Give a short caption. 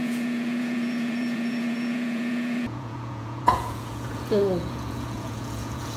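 Handling noise and a few knocks.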